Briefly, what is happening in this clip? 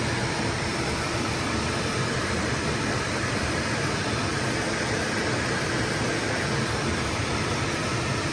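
Cockpit noise of a Morane-Saulnier MS.760 Paris in flight: the twin Turbomeca Marboré turbojets and the airflow make a steady rush with a low, even hum running through it.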